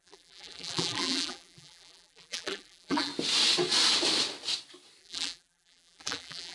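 Rustling and handling noise close to the microphone as a small hand tool is picked up and brought toward the lens, in two longer stretches, with a sharp click about two-thirds of the way in.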